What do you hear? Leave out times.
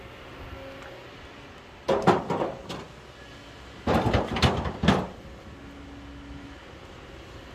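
Kobelco hydraulic excavator's diesel engine running steadily at a distance, with a faint intermittent hydraulic whine.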